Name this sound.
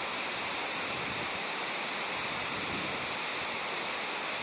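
river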